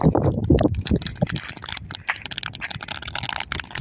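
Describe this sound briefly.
Burning crop stubble crackling in a field, with wind gusting on the microphone in loud low rumbles several times.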